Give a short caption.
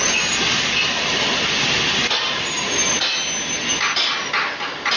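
Stick (SMAW) welding on steel pipe: the arc crackling and hissing steadily.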